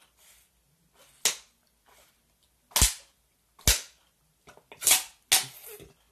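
Thin plastic drink bottle crackling and popping as it is tipped up and drunk from: about five sharp, loud pops roughly a second apart, with smaller crackles between them.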